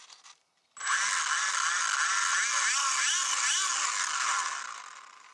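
Small electric RC plane's motor and propeller running up hard, a high-pitched whine that starts suddenly about half a second in, wavers up and down in pitch for about four seconds, then winds down.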